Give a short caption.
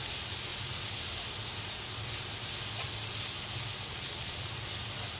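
Bacon, onion and sliced green onion sizzling as they are stir-fried in a wok, with occasional scrapes of the spatula against the pan.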